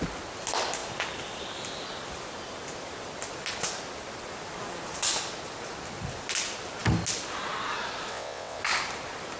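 Axe blows on a log: sharp, single knocks at an irregular pace, about nine of them, the loudest about a second in.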